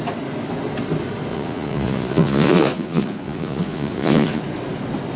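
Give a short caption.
Steady rumble and ride noise of an off-road vehicle driving over a dirt wash, heard from aboard it.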